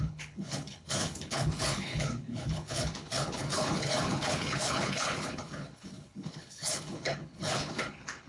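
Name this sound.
hand shave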